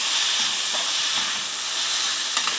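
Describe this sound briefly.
Chopped onions, tomatoes and green chillies sizzling steadily in an open aluminium pressure cooker while a long perforated metal spatula stirs and scrapes the pan.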